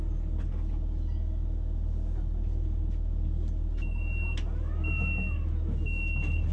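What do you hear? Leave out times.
Electric tram slowing to a stop.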